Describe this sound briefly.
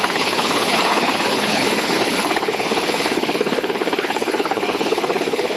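Steady aircraft engine noise on an airfield.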